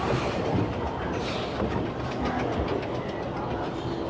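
Escalator running: a steady mechanical rumble with rapid light clicking.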